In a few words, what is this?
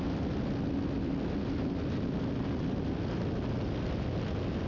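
excavator engine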